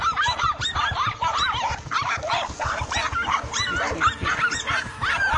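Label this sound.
dog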